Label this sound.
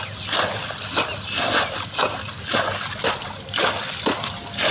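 water splashing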